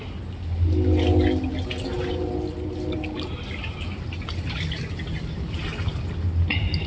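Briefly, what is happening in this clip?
Calm water lapping and trickling against mangrove roots and a sandy shore, with small drips and splashes.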